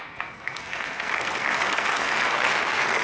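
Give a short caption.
Audience applauding.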